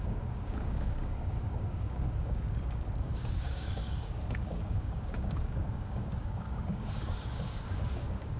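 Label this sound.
wind and water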